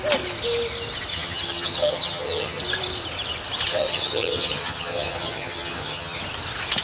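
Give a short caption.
Outdoor birdsong: many small birds chirping and twittering.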